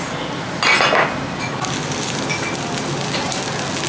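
Dishes and cutlery clattering at the table, with one louder clatter about a second in; then, from about two seconds in, slices of beef sizzling and crackling on a wire grill over hot charcoal.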